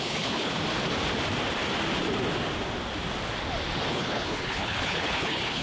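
Small ocean waves breaking and washing up a sandy beach: a steady rush of surf.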